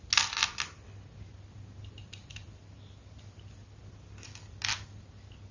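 Micro plastic building bricks clicking as they are pressed onto a model by hand, in two short clusters of clicks, one just after the start and another about four and a half seconds in.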